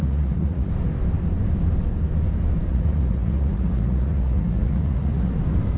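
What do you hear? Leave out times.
Volvo FH540 truck running, its 13-litre six-cylinder diesel and the vehicle noise making a steady low rumble.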